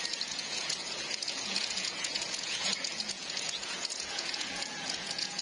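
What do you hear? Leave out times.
Steady rain falling, an even hiss.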